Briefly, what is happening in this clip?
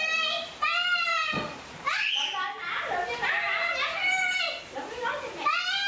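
Young children's voices shouting and squealing excitedly in play, high-pitched calls that rise and fall in runs with short pauses between.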